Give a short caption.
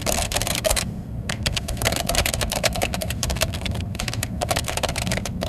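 Typing on a Glorious GMMK 3 Pro keyboard with stock Lynx Hall effect switches in a polycarbonate plate: rapid runs of keystrokes with a few short pauses. The keys give a high-pitched clack, which the reviewer blames on the switches moving freely in the polycarbonate plate.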